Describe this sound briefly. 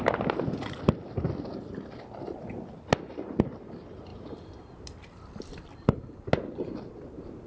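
Fireworks display.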